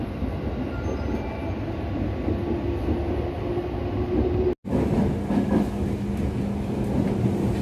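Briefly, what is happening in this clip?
Interior of an ex-Tokyo Metro 5000 series electric commuter train running between stations.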